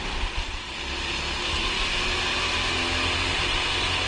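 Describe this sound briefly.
Go-kart engine running steadily, heard close up from a camera mounted on the kart, with a strong low rumble.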